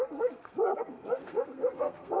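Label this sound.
dog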